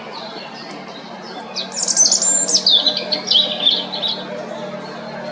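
European robin singing one high, quick phrase of varied, warbling notes, starting about one and a half seconds in and lasting about two and a half seconds.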